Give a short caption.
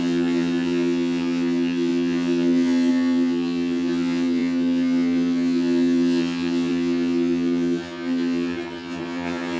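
Sherco 300 SE Factory two-stroke enduro engine under way, held mostly on the throttle, with the throttle rolled off and back on several times.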